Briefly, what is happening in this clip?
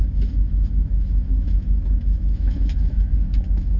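Plastic-wrapped blocks of cigarette packs being handled and pulled out of a hidden floor cavity in a car.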